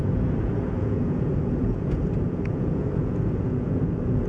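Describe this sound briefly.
Car engine and tyre rumble heard from inside the cabin while driving, steady throughout.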